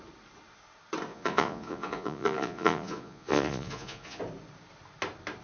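Sheet-metal access panel of a furnace being worked loose and lifted off the cabinet: scattered knocks, clicks and scrapes in several short clusters.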